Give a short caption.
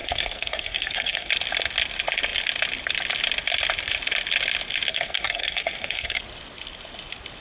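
Dense crackle of snapping shrimp heard underwater through a submerged camera, a steady fizz of tiny clicks.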